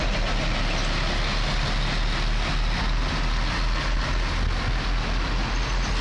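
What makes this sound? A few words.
truck horn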